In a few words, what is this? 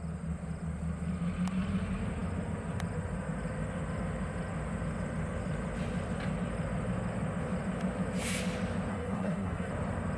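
train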